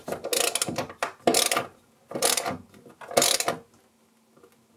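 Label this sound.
drill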